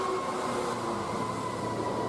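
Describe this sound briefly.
Freightliner Class 66 diesel locomotive hauling a container freight train, getting louder as it approaches.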